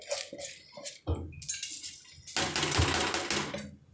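Clinks and scraping of a metal bowl and utensils against a large metal cooking pot as soaked rice is tipped into boiling water. It comes as several short bursts, the longest a dense scraping clatter in the second half.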